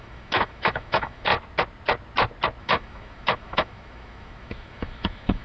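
A small plastic toy figure tapped against a hard plastic playset: a quick run of about a dozen light clicks, roughly three a second, then a few fainter taps near the end.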